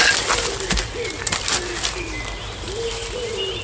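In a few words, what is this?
pigeon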